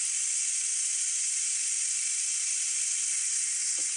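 Steam hissing steadily out of a Ninja Foodi pressure cooker's pressure-release valve during a quick release, with pressure being vented after cooking.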